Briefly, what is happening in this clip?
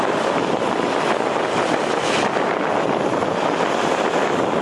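Heavy diesel earthmoving machines, a Shantui crawler bulldozer and a Matador wheel loader, running steadily under load with a dense mechanical clatter.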